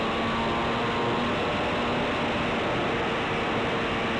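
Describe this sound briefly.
Model airplane motor and propeller heard on board, running loud and steady with a slightly wavering pitch under heavy wind rush on the microphone.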